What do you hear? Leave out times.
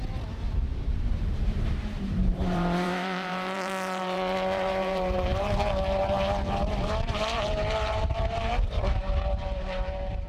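Rally cars driven hard on a tarmac special stage, one car after another: engines revving high, the note rising and dropping with gear changes and throttle lifts.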